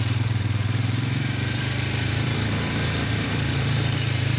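ATV engine running steadily at a constant speed, a low even drone with fast regular firing pulses and no revving.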